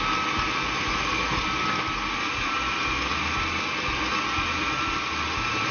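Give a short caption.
Electric food processor with a slicing disc running as potatoes are fed in and sliced.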